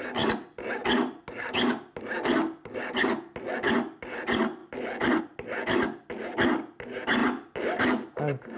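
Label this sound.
saw file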